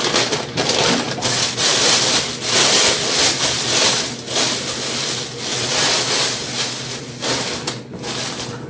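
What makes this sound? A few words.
plastic bag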